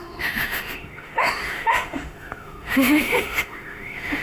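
Dog giving short barks: two sharp ones about one and a half seconds in, then a rougher, noisier burst about three seconds in.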